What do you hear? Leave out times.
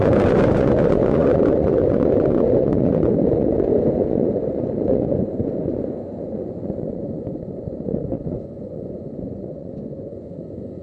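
Suzuki GS500E's air-cooled parallel-twin engine and loud wind rush heard from a helmet camera at road speed.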